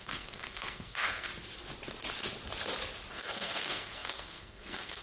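Plastic stretch wrap being cut with scissors and torn off a cardboard box. It crinkles and crackles irregularly, with a louder rip about three seconds in.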